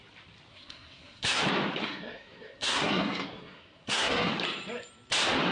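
Shotgun fired four times at a steady pace, about one and a quarter seconds apart, each shot loud and sharp with a short echo trailing off under the covered firing bay.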